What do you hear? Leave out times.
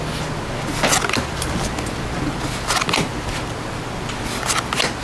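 Bicycle playing cards being laid one at a time onto a face-up pile, each landing with a sharp snap after a brief slide of card on card.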